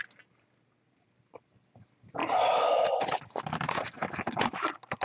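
Plastic shrink wrap on a cardboard card box being torn open: a ripping sound lasting about a second, about two seconds in, then a run of crinkling and crackling as the wrap is worked off the box.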